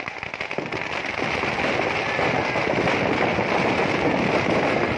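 Firecrackers packed inside a burning Ravan effigy going off in a dense, continuous crackle of rapid pops, growing louder about one and a half seconds in.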